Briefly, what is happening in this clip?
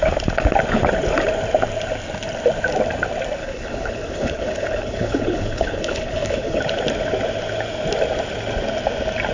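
Muffled underwater sound picked up by a camera in its waterproof housing while snorkeling over a reef: a steady hum with scattered small clicks.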